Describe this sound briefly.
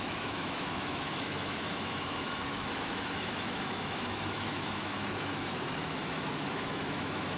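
Diesel engines of heavily loaded MAN TGS 40.440 trucks running steadily at low revs as they crawl up a steep, narrow road, with small shifts in the engine note.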